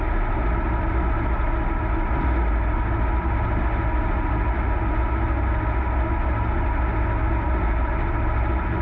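Super late model dirt race car's V8 engine running loud and steady, holding one even pitch without revving up or down, heard close up on board.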